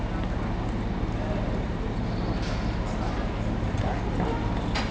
Rue de la République, Saint-Denis, France - Outside McDonalds, R. De la Republique
This recording is one of a series of recording, mapping the changing soundscape around St Denis (Recorded with the on-board microphones of a Tascam DR-40).
25 May 2019, 10:15